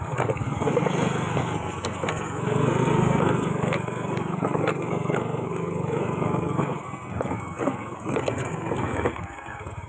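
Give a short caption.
Yamaha Mio i 125 scooter's single-cylinder four-stroke engine running under varying throttle while riding over a rocky dirt track, with knocks and rattles from the bumps.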